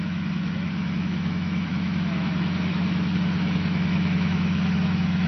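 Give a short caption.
Helicopter engine and rotor running steadily on the ground with a low, even drone.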